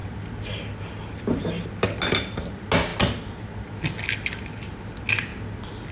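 Cooked eggshell being cracked and peeled by hand: scattered small crackles and clicks, with two sharp cracks about three seconds in.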